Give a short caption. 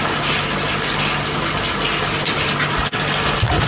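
Marinated chicken pieces sizzling in melted butter in a frying pan.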